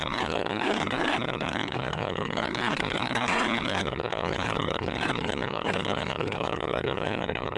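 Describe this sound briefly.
Loud, continuous rough rumble of a racing vehicle heard from its on-board camera at speed, mixed with wind buffeting the microphone.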